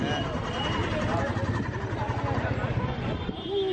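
Several voices talking over one another in a street crowd, with a motor vehicle's engine running close by underneath for most of the stretch.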